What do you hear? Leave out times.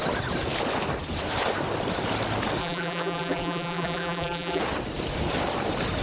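Boat engine running with a steady low hum, under wind buffeting the microphone and the rush of water.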